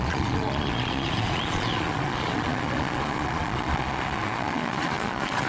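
A bunch of road racing bicycles passing close on wet tarmac: a steady rush of tyre hiss and air, with a low hum in the first half and a few sharp clicks near the end.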